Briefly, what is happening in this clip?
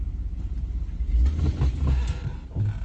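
An off-road vehicle's engine running low and steady, with the body creaking and a few knocks and bumps.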